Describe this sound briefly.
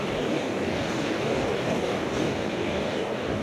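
Steady rush of wind mixed with the engine and propeller drone of a small light aircraft in flight, heard from the exposed airframe.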